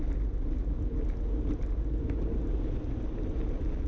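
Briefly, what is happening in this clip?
Steady low rumble of wind buffeting a moving camera's microphone as a mountain bike rolls over a gravel dirt trail.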